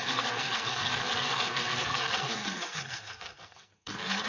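Electric countertop blender running, whizzing a watery mix of mint leaves and spices. About three seconds in its motor winds down to a stop, then just after four seconds it is switched on again and spins back up.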